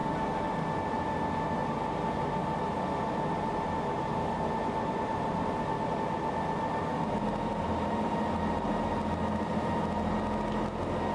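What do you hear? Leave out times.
Passenger boat under way: steady engine drone and rushing water heard on board.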